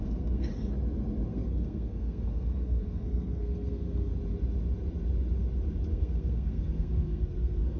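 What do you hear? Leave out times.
Steady low rumble inside the cabin of a Boeing 737-700 taxiing, with its engines running at idle.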